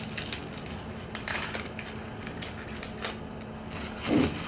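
Dry, papery onion skin crackling and tearing in irregular bursts as a large yellow onion is peeled by hand.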